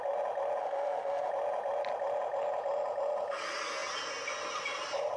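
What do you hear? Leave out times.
Huina RC toy excavator's small electric gear motors whirring steadily, with the plastic tracks and gears grinding on a wooden floor.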